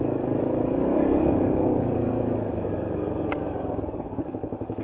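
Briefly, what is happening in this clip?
Trail motorcycle engine running on a rough, overgrown dirt track, with the revs rising a couple of times and scattered sharp clicks and knocks.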